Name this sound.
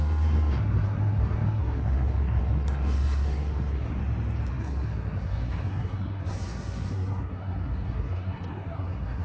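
breathing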